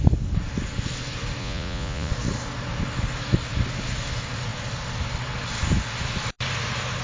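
Diesel engines of farm tractors and a Case IH 2388 combine harvester running with a steady drone as they are hitched to pull the bogged combine out. Scattered low thumps of wind on the microphone are heard, and the sound cuts out for an instant about two-thirds of the way through.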